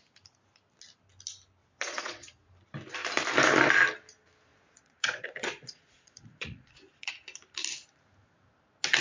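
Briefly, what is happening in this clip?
Hard plastic toy kitchen pieces (play food, toy spoons, forks and plates) being picked up and set down on a tabletop: a string of light clacks and rattles with short pauses between them.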